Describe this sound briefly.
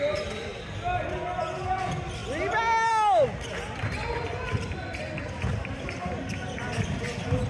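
Basketball game on a hardwood gym floor: the ball bouncing while sneakers squeak in several short rising-and-falling chirps.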